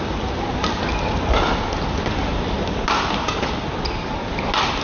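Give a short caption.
Badminton rally.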